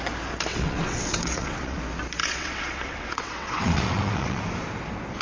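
Ice hockey play in an echoing arena: a steady scrape of skates on the ice with several sharp clacks of sticks and pucks, the loudest one near the end.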